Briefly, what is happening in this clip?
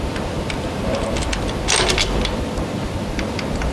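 Light metallic clicks and taps as a camshaft bearing cap is set onto the cylinder head and its bolts are placed by hand.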